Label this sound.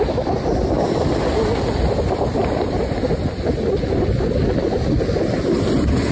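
skis on snow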